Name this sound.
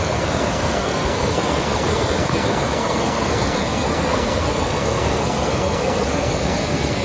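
river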